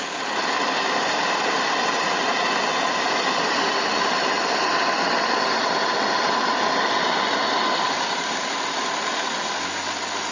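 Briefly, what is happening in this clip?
NETCO twin-cylinder high-speed model marine steam engine running fast on very wet steam: a steady rush of exhaust and steam hiss, with steam leaking around the piston valve's untightened gland.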